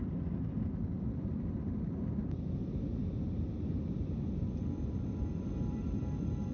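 Jet airliner cabin noise heard from a window seat: a steady, loud low rumble of engines and airflow. The fainter hiss above it drops away about two and a half seconds in, where the shot changes from the runway to the plane flying above the clouds.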